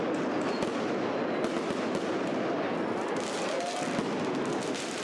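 Aerial fireworks going off overhead in a dense, steady barrage of bangs, pops and crackling stars. The crackling gets sharper about three and a half seconds in.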